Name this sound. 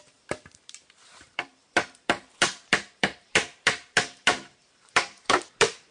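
bamboo chopping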